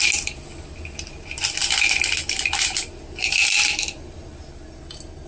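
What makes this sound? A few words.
spice jar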